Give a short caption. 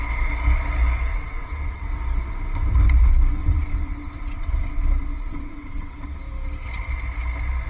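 Inside the cabin of a moving Subaru Forester: steady low rumble of the flat-four engine and tyres on the road.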